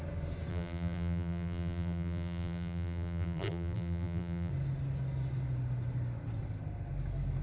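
Small motorcycle engine running steadily under way, with road and wind noise, heard from on the bike. A short rising squeak cuts through a little before halfway.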